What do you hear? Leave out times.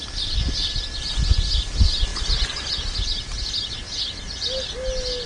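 Outdoor field ambience: a continuous fast, high-pitched chirring.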